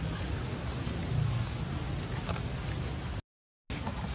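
Outdoor ambience: a steady, high insect drone over a low rumble, with a few faint ticks. It cuts to silence for about half a second, about three and a half seconds in.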